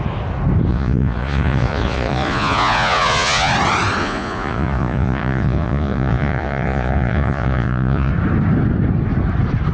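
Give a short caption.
Turbine engine of a radio-controlled Jet Legend F-16 model jet in flight.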